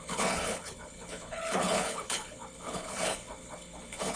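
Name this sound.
coconut grater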